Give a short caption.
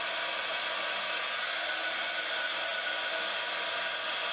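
Handheld embossing heat gun running steadily, a rush of blown air with a steady whine, as it melts heat-embossing powder on card stock.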